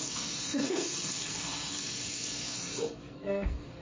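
Aerosol can of butter-flavoured cooking spray hissing steadily as it coats a glass baking pan, cutting off about three seconds in.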